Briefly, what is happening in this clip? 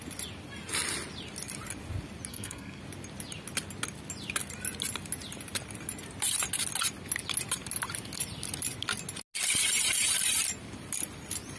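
Light clinking and jingling of bangles with soft taps against a steel bowl as raw eggs are mixed.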